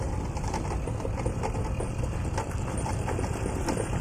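Small moped engine running steadily as the moped rides up toward the listener.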